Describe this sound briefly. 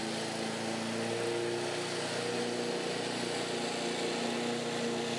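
Walk-behind petrol lawn mower with a Briggs & Stratton engine running steadily while cutting grass, its engine note wavering a little in pitch.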